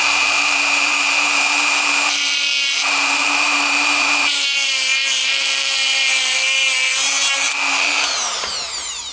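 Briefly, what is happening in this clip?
Dremel rotary tool with a cutoff disc running at a steady high whine as it cuts through a metal rail of HO-scale flex track.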